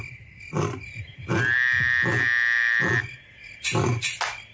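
Frogs and insects calling together: a steady high insect trill under loud calls repeating about every 0.8 s, with one long high held note in the middle.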